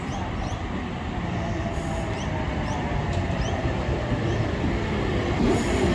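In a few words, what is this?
train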